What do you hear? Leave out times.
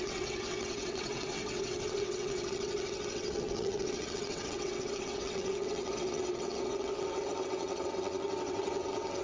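Yamaha four-cylinder motorcycle engine in a homemade dune buggy running steadily just after a cold start.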